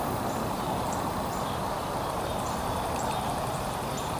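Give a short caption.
Shallow river water running and babbling over rocks in a steady wash, with faint high-pitched ticks through the first two-thirds.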